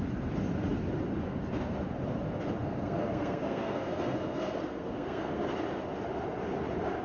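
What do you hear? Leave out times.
Keikyu commuter train heard from inside the carriage, running at speed over a steel truss bridge: a loud, steady rumble of wheels on rail.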